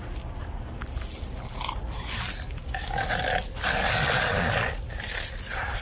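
A man snoring, several snores in a row in the second half.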